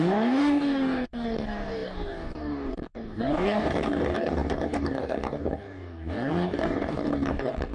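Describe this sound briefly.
BMW M2 F87's turbocharged 3.0-litre N55 straight-six, heard through a Milltek cat-back valved exhaust. It is revved several times while standing still, each rev rising and falling.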